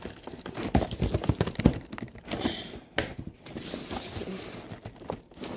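Scissors working through packing tape on a cardboard shipping box while hands handle the cardboard: a run of irregular clicks, knocks and crinkles, thickest from about one to two seconds in.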